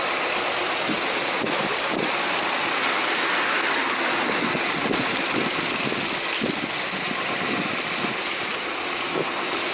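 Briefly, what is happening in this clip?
Steady hissing noise with a few short, soft thumps scattered through it.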